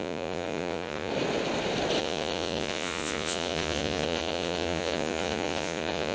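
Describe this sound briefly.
Wind rushing over the microphone of a camera on a road bike moving at speed, mixed with tyre and road noise.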